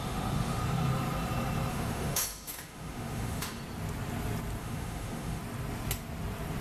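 Metal teppanyaki spatula clanking against the steel griddle: a loud clank about two seconds in, a couple of lighter taps after it, and another sharp clank near the end, over a steady background hum.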